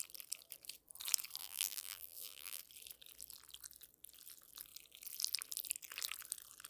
Sound effects > Other
Wet-Slimy-Squishy-Goo-Limo-Organs-Blood footsteps-ambience-fast movement-slowmovement HIGH QUALITY AUDIO
I made this sound using some raw chicken in a bowl, pretty wired to make but here is it for y'all!